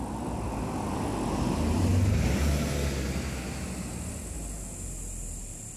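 A motor vehicle passing by, its rumble and tyre noise swelling to a peak a little past one and a half seconds in and then fading away.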